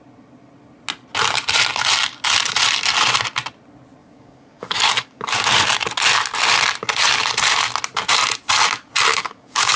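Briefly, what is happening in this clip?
Rough opal pebbles clattering and grinding against each other as a hand rakes through a tray of them, in quick repeated bursts.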